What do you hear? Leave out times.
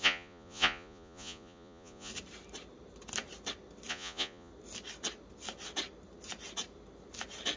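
Vegetables being cut up.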